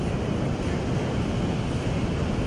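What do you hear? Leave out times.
Ocean surf making a steady rush, with wind buffeting the microphone.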